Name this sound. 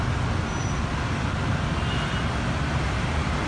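background rumble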